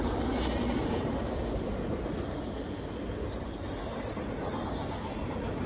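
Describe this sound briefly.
Empty intermodal freight cars of a CN train rolling past, with a continuous rumble of wheels on rail and clickety-clack over the rail joints, swelling louder a few times as the cars go by.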